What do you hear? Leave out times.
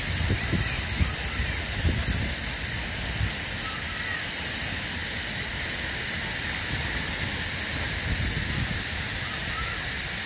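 Outdoor park ambience: a steady hiss and an uneven low rumble, with a few faint, short, high bird chirps.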